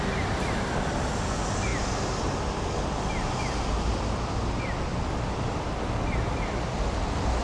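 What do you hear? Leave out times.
Steady city ambience: a constant low rumble with a broad hiss, typical of traffic and town noise heard while walking.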